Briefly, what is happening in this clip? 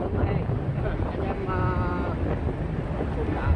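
Dense street traffic heard from a moving motorbike: scooter and car engines running with wind on the microphone, and several short horn toots scattered through.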